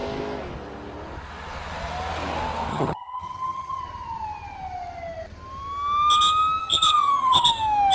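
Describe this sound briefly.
Police escort siren: first a few slow wails rising and falling, broken by short blips.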